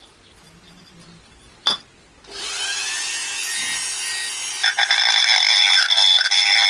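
A sharp click, then a handheld rotary tool spins up and runs with a steady whine. About five seconds in, its small ball burr bites into the metal gear plate and grinds down a rivet head, and the sound turns louder and rougher.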